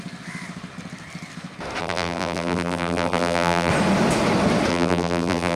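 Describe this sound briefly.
A run of cut-together outdoor sounds: a long stretch of loud, even rushing noise.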